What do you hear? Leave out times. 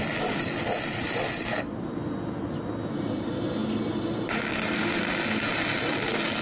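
Stick welding with a coated electrode.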